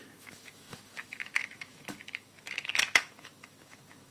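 Hard plastic coin capsules being handled, clicking and tapping against each other and the fingers in a run of small, sharp clicks, with a louder cluster about three seconds in.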